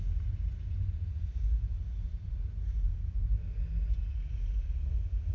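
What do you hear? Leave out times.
Steady low rumble of a 2014 Mustang GT's 5.0-litre V8 at low revs, heard from inside the cabin, as the car rolls slowly.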